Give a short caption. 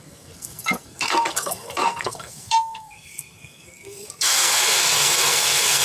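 A spatula scrapes and clinks in a karahi of onions, cumin and red chillies frying in oil.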